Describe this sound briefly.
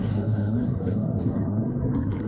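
Cabin noise inside a GAZ-322133 (Luidor-225000) minibus under way: its UMZ-4216 four-cylinder engine drones steadily over road noise.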